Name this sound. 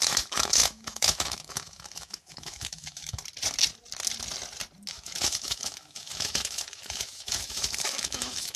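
plastic sheet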